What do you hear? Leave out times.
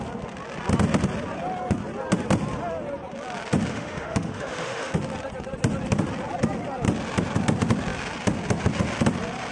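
Aerial fireworks going off in quick succession, many sharp bangs and crackles, with the voices of a crowd underneath.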